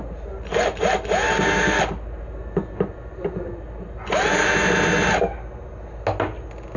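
Cordless drill-driver unscrewing the screws from an electric kettle's base: two bursts of motor whine about a second long each, the first after a couple of short trigger blips. A few sharp clicks follow the second burst.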